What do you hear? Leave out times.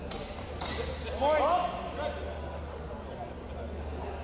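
Longsword sparring: scattered sharp strikes of blade on blade, some ringing briefly, with knocks on a hard floor and bursts of shouting voices. A steady low hum runs underneath.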